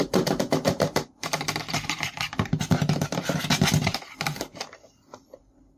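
Fingertips and nails tapping rapidly on the packaging of a boxed toy carry case, a quick run of hollow clicks about ten a second. It pauses briefly after a second and a half, runs again, and thins out to a few taps near the end.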